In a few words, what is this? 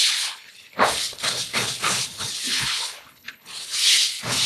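floor scrubbing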